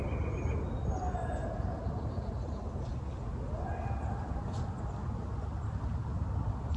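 Hunting hounds baying in the distance: a few long, drawn-out bays that slide up and down in pitch, over a steady low rumble, with some short high chirps.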